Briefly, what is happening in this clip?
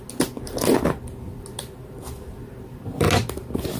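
Packaging being torn and rustled open by hand.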